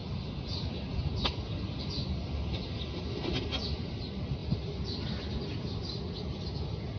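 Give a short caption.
Rustling and a few light taps as fingers handle mud-caked plastic toy animals on a plastic tray, over steady low background noise.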